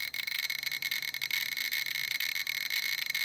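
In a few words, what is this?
Geiger counter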